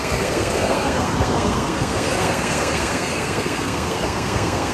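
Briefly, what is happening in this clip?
Sea surf breaking and washing over a rocky shoreline.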